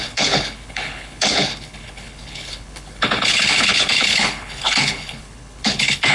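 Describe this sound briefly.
Gunfire in PUBG Mobile played on an iPhone 12: a suppressed rifle, the VSS, firing in bursts of rapid, dry clicks.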